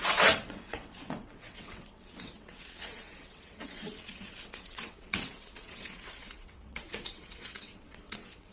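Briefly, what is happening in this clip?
Plastic and nylon fabric crinkling and rustling as a square delivery backpack is unpacked and handled.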